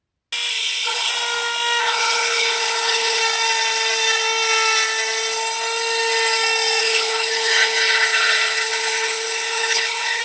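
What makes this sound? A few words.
rotary tool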